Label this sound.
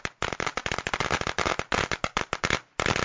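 firecrackers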